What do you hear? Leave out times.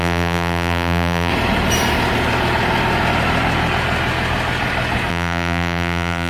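Freightliner M2 garbage truck's diesel engine running with a steady hum while its automated side arm works the cart, with several clunks and knocks along the way.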